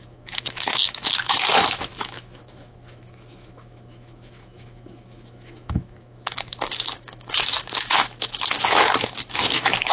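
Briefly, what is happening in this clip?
Hockey-card packs being torn open by hand, their wrappers crinkling.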